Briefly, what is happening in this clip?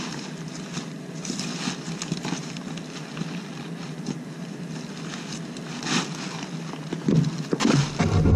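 Plastic drawstring trash bag full of dry leaves rustling and crinkling as it is pressed down and tied shut.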